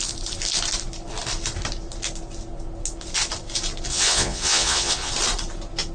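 Foil wrapper of a Topps Chrome trading card pack being torn open and crinkled by hand: irregular crackling rustles, loudest about three seconds in and again about a second later.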